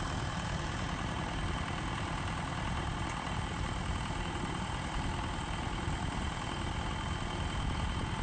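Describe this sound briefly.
Mahindra 595 DI Turbo tractor's four-cylinder turbocharged diesel engine running steadily under load while it works a rear tillage implement through flooded paddy mud.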